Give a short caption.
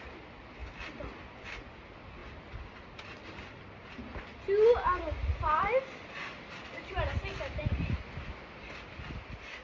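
Thumps and rattles of a backyard trampoline and a basketball as the ball is bounced and shot at a trampoline-mounted hoop.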